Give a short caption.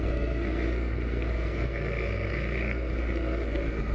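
Sport motorcycle engine running while riding, heard close from the front fork, its pitch rising and falling as the bike speeds up and slows through the curves, over a steady low rumble and road noise.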